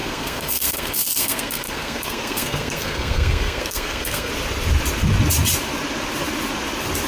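A clear plastic bag being crinkled in short bursts, once about half a second in and again later, over a steady background hiss, with a few low thuds in between.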